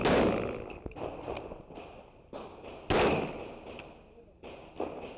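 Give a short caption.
Pistol shots fired in quick pairs and short strings, about thirty in all.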